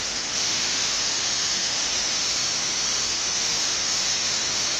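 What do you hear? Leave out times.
CNC plasma torch cutting through 10 mm metal plate: a loud, steady, high-pitched hiss of the plasma arc that runs without a break.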